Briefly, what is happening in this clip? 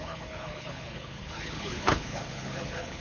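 A car engine idling steadily.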